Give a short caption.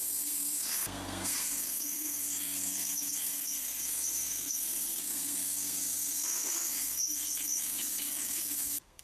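A loud, steady hiss of a pressurised jet.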